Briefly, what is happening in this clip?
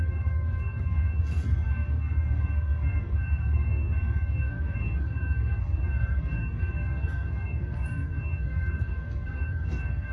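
Railroad crossing bell ringing steadily while the crossing gates are down, over a low rumble.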